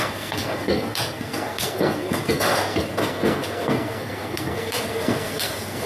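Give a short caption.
Heavy butcher's cleaver chopping a mutton leg on a round wooden chopping block.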